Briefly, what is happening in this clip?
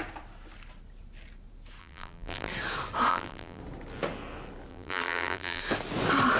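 A few soft sniffs and clicks.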